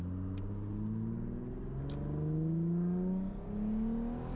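Twin-turbo 2006 Nissan 350Z's 3.5-litre V6 accelerating hard, its pitch climbing steadily, then dropping on an upshift about three and a half seconds in before climbing again.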